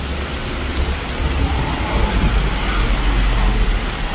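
Steady rain hiss on a city street with traffic. A vehicle's low rumble swells about two seconds in and stays loud through the second half.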